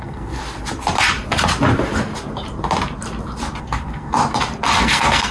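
Toy poodle moving about, its claws clicking and scratching on a laminate floor and fabric cushion, in two short flurries.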